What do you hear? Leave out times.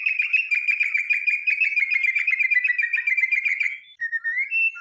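White-rumped shama singing: a held whistle and separate sharp sweeping notes.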